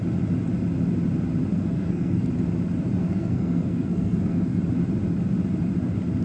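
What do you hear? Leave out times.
Steady cabin noise inside a Boeing 737-800 on its approach: the CFM56 engines' drone and rushing airflow, with a steady low hum underneath.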